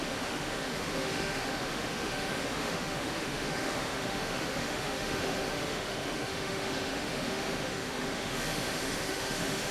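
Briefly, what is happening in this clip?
HONOR Seiki VL-66A CNC vertical lathe machining a brake drum: a steady mechanical running noise with a held mid-pitched tone.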